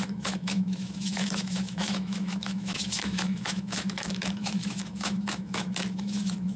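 A tarot deck being shuffled by hand: a continual run of quick, light card flicks and slaps, over a steady low hum.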